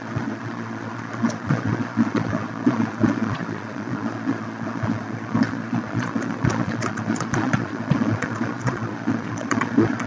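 Typing on a computer keyboard: quick, irregular key clicks, thicker in bursts, over a steady low hum.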